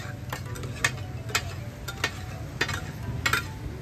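Metal spatulas scraping and clacking on a large flat iron griddle, about two strokes a second, as an egg-and-mince tikki mixture is turned and chopped over the heat, with a light sizzle underneath.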